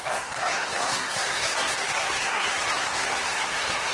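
Audience applause: a dense, steady patter of many hands clapping.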